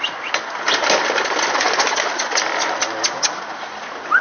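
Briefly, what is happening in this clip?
Vouta pigeons' wings flapping and clapping as the birds take off from the loft.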